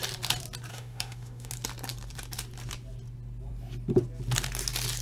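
Foil trading-card pack being torn open and its wrapper crinkled by hand, with the cards handled: a string of short crackling rustles, busiest about four seconds in, over a steady low hum.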